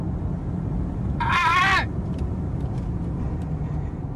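Steady low rumble of a Porsche driving at high speed, heard inside the cabin. About one and a half seconds in comes a brief, high, wavering cry from a person's voice.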